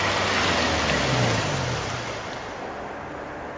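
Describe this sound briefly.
A car on the street.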